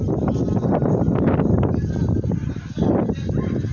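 Wind buffeting the phone's microphone: a loud, gusting low rumble that rises and falls.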